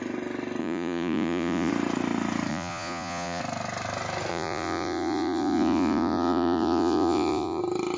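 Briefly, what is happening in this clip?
ATV (quad bike) engines running, their pitch rising and falling as they rev.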